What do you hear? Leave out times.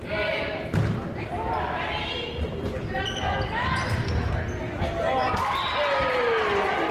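Indoor volleyball rally in a gym that echoes: sharp slaps of the ball, with girls and spectators shouting.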